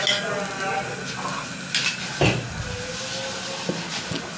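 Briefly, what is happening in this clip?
A rolling pin knocking and tapping against the board while puran poli dough is rolled out.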